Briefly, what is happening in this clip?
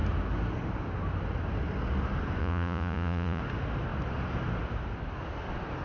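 Outdoor ambience: wind buffeting the microphone over a steady low hum.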